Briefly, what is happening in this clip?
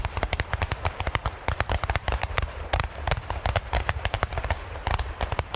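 Rolling fire of black-powder Böller salute guns.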